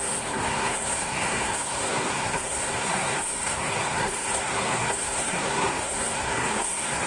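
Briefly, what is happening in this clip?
Band sawmill machinery running steadily with a constant whine.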